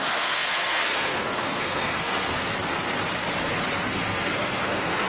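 Missile launch from a warship's deck: loud, steady rushing noise of the rocket exhaust, turning to a brighter hiss about half a second in.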